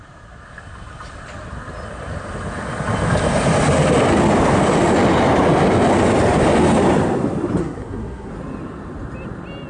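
British Rail Class 313 electric multiple unit passing at speed. The noise builds steadily, is loudest from about three and a half to seven and a half seconds in, then fades away.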